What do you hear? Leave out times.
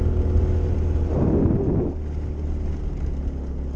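Motorcycle engine running steadily while riding, a continuous low drone mixed with wind and road noise on the microphone.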